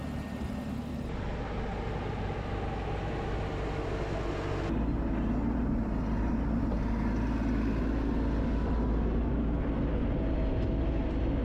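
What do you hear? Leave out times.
Diesel engine of a Mahindra compact tractor with a front loader, running steadily while it works dirt. The drone changes abruptly several times as the clips cut.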